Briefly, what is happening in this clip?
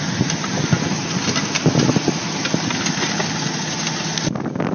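Large tractor pulling a Degelman disc tillage implement through stubble: the engine runs under load, with irregular clunking and rattling from the discs working the soil.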